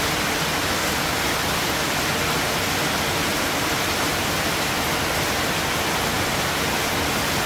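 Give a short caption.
Steady rain, an even, unbroken hiss with no separate drops or other sounds standing out.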